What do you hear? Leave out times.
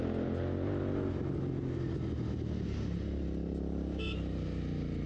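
Royal Enfield Continental GT 650's parallel-twin engine under way, its revs climbing and dropping back several times as the rider accelerates and eases off, with wind rush over the microphone.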